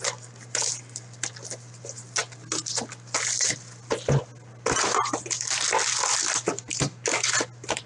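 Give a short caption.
A box of 2017-18 Upper Deck Artifacts hockey cards being cut open with a box cutter and unpacked: irregular crinkling and tearing of wrap and packs.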